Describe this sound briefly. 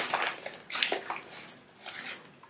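Crumpled paper wrapping rustling and crinkling by hand in irregular bursts as a packed item is unwrapped.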